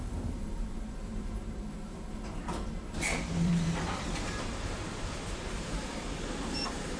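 Otis Gen2 elevator car travelling, a steady low hum and rumble inside the enclosed cab. About three seconds in comes a sharp click, followed by a short low tone.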